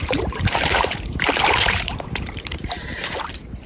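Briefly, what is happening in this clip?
Hooked landlocked salmon splashing and thrashing at the water's surface as it is reeled in, in irregular bursts.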